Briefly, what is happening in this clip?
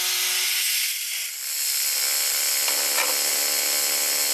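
Woodland Mills portable bandsaw mill.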